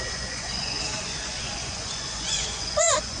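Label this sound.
monkey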